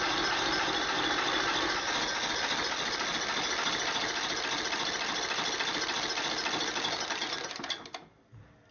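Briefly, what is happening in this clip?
Vintage Scania-Vabis diesel engine running steadily.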